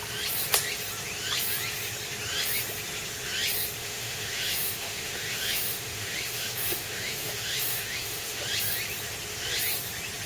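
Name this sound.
insects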